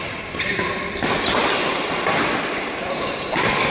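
Badminton racket strings hitting a shuttlecock during a fast doubles rally: several sharp hits, echoing in a large hall. A brief high squeak comes around three seconds in.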